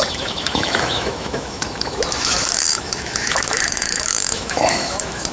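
Fishing reel's clutch ratcheting as a hooked fish pulls line off, in a short burst about two and a half seconds in and a longer run of rapid clicks about a second later, with scattered single clicks around them.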